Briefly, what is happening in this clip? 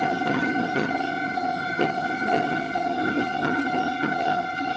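A Japanese level-crossing warning bell rings steadily in two tones throughout. A Meitetsu electric commuter train passes over the crossing.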